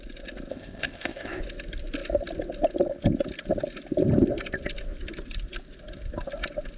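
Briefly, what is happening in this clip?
Muffled underwater water noise heard by a submerged microphone: continuous swirling and sloshing with a few louder surges and faint scattered clicks.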